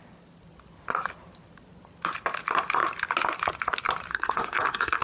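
A utensil beating raw egg and dish soap in a clear plastic container: quick, sharp clicking and tapping against the plastic. There is one short burst about a second in, then rapid, continuous beating from about two seconds in.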